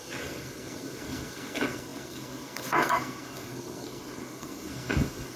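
A few soft clicks and taps of small hard objects being handled close to the microphone, with a sharp double click about three seconds in and a dull knock near the end.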